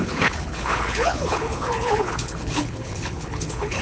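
Dog whining excitedly, a short wavering whine about a second in, with scattered clicks of claws on the ramp as it comes down.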